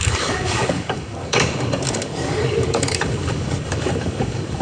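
Scattered light clicks and knocks of hand work on a car engine's parts and fittings, with one sharper knock about one and a half seconds in.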